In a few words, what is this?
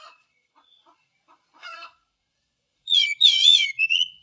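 magpie-robin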